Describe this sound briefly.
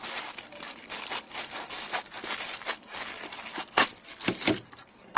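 Clear plastic bag crinkling as it is pulled off a folding pocket knife.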